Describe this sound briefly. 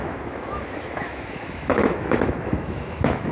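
Fireworks display: aerial shells bursting with sharp bangs.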